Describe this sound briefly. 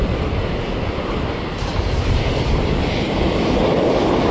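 Strong wind buffeting the microphone over ocean surf breaking and washing up the beach.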